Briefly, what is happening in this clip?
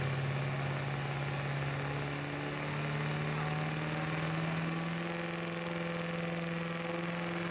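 Turbocharged diesel pickup engine running flat out while pulling a weight-transfer sled, with a high turbo whistle climbing steadily.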